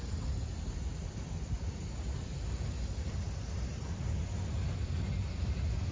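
Freight train of tank cars rolling past close by: a steady low rumble of wheels on rails.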